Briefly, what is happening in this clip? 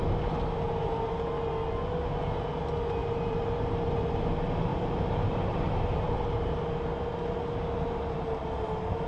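Track skid steer running and driving, heard from inside its cab: a steady engine rumble with a constant whine over it.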